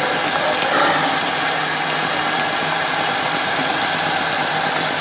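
Yum yum dough pieces deep-frying in shallow hot oil: a steady, even sizzle.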